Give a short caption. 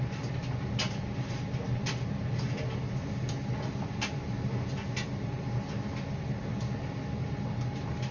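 Electrolux tumble dryer running in the last minutes of its drying cycle.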